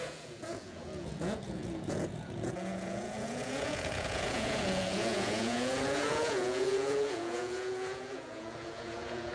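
Sport-compact drag cars' engines revving hard at the start line, with sharp pops, then launching and accelerating flat out. The pitch rises in steps as the gears change, and the sound eases off as the cars pull away down the strip.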